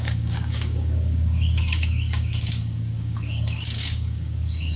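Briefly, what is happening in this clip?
Metal clinks and taps of a bolt and socket tool against a steel engine bracket as bolts are fitted by hand.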